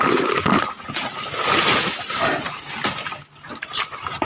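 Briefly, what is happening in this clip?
Rustling and scattered knocks as someone pushes through leafy plants and steps over creek stones, with shallow water trickling.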